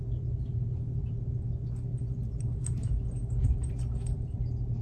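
Steady low hum of room noise, with a few faint clicks and mouth sounds through the middle as a hot latte is sipped and swallowed from a paper cup.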